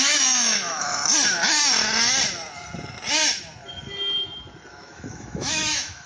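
HPI Savage 4.6 RC monster truck's small nitro engine revving in repeated bursts, its pitch rising and falling as the throttle is worked.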